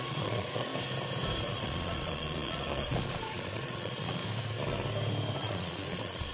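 Electric hand mixer running steadily, its beaters whisking eggs into creamed margarine-and-sugar cake batter in a bowl.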